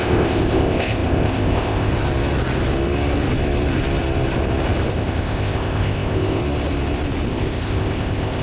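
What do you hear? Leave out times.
Several motorcycle engines running and revving at once, their pitch rising and falling.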